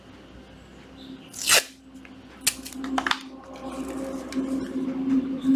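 Handling noise from a hard plastic Hitachi 18V cordless work light being picked up and moved about, with a short swish about two seconds in and two light clicks soon after, over a faint steady hum.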